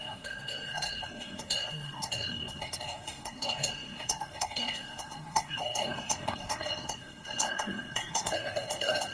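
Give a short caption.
Cowbells on grazing cattle clanking irregularly and without a break, several bells ringing at different pitches.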